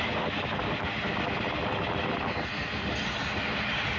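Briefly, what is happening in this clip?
Union Pacific freight train rolling past close by.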